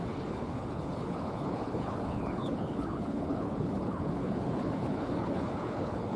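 Steady outdoor wind and sea wash, with wind buffeting the microphone. A few faint short chirps come about two and a half to three and a half seconds in.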